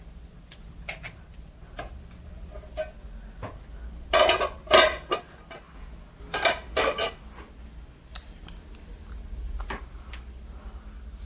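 Steel cookware clanking: a steel lid handled against a steel kadhai, with four sharp metallic clanks that ring briefly, in two pairs about halfway through, among soft clicks of kitchen handling.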